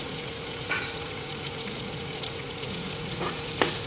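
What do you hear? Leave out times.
Sliced onions sizzling in hot oil in a kadai, freshly added: a steady frying hiss.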